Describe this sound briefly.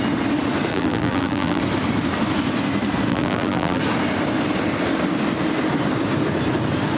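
Double-stack intermodal freight train's container cars rolling past close by: a steady, loud rumble and clatter of steel wheels on rail.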